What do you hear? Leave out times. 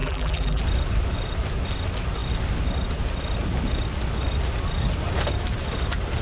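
Wood fire burning under a large pot of boiling pomegranate juice: a steady low rumble with a few sharp crackles and knocks as wood is added. A thin, high, evenly pulsing chirp of night insects sits above it.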